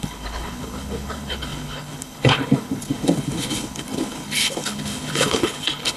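Cardstock being handled by hand: soft paper rustles and scrapes, a few light taps, and a sharp click just before the end.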